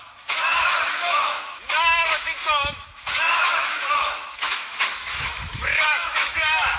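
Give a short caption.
A crowd of protesters chanting slogans in Russian in unison, loud shouted voices coming in repeated short bursts.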